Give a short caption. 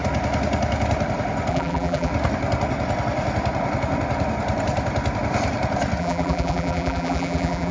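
Drum concrete mixer running steadily, its engine and turning drum making a constant mechanical noise that does not change.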